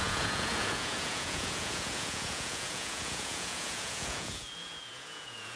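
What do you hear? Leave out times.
Turbocharged, methanol-burning 380 small-block Chevy V8 with mechanical injection on an engine dyno.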